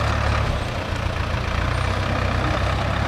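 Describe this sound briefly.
Tractor-loader-backhoe engine running as the front bucket pushes through dirt and scrap lumber, its note shifting several times as the machine works, with a few sharp knocks along the way.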